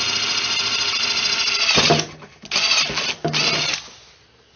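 Brushless cordless drill (Milwaukee FUEL) running a step drill bit through the plastic of a scooter trunk. It gives a steady whine for about two and a half seconds that swells just before it stops, then two short bursts about half a second each.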